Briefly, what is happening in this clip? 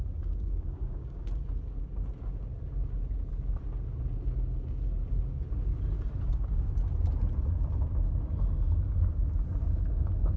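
Car driving on an unpaved dirt and gravel road, heard from inside the cabin: a steady low rumble of engine and tyres, with a few faint knocks from the road surface.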